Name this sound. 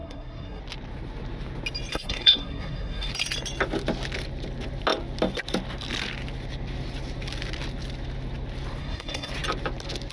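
chain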